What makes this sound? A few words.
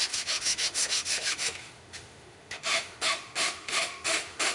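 file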